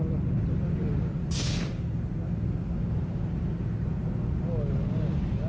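Outdoor shoreline ambience: a steady low rumble with faint distant voices. A short hiss comes about one and a half seconds in and fades quickly.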